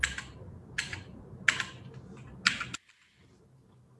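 Computer keyboard keys being pressed: a few separate keystrokes about a second apart while a line of code is edited. The sound cuts out to silence about three seconds in.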